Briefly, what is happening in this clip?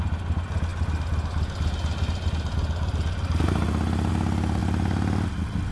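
Harley-Davidson motorcycle's V-twin engine under way.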